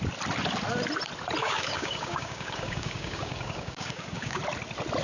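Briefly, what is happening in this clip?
Shallow water sloshing and splashing as hands grope through it for fish.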